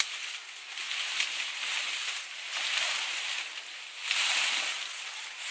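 Dry leaves and brush rustling and crackling as a person pushes through and handles undergrowth, swelling in several surges with a few sharp snaps.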